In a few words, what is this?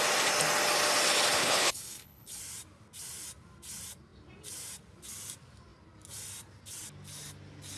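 hair dryer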